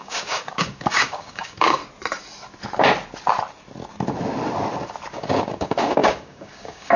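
Cardboard packaging being handled and opened: the printed outer sleeve slid off a small rigid gift box and the inner box opened, with rubbing, scraping and small knocks. A few sharper knocks come near the end.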